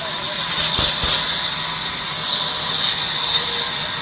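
Large sawmill band saw running steadily with a high, hissing whine, with two dull knocks a little after a second in.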